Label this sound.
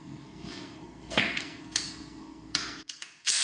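hand tools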